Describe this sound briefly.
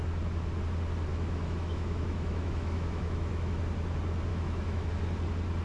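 Steady drone of a Cessna 150's Continental O-200 four-cylinder engine and propeller in flight, heard inside the cabin, with a strong low hum.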